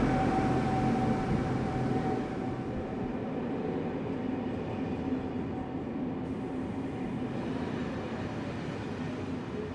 Gare d'Aix les Bains-Le Revard, Pl. de la Gare, Aix-les-Bains, France - Gare Aix-les-bains
Sur le quai de la gare d'Aix-les-bains arrivée du TER .